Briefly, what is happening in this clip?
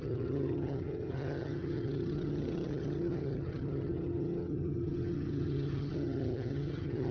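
Pit bike's small single-cylinder engine racing, its pitch rising under throttle and falling off again and again through shifts and turns, with some rattling from the bike.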